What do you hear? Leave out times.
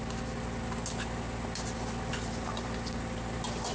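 A plastic ladle clicking and scraping against a metal bowl as sliced eggplant is tipped into a pot of simmering broth. The sharp clicks are scattered and irregular, over a steady hum.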